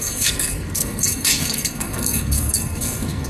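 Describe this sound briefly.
Workshop clatter: scattered light metallic clinks and taps.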